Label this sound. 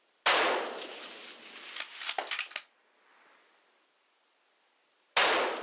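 rifle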